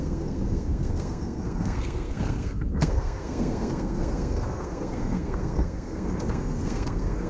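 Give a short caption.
Wind buffeting the microphone of a pole-held camera moving with a skater, mixed with the rumble of 110 mm inline skate wheels rolling over asphalt; a loud, steady noise throughout.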